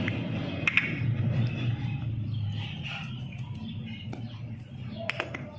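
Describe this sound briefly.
Metal spoon stirring a thick mayonnaise-and-cream mixture in a glass bowl, with a few light clinks of the spoon against the glass, over a low steady hum.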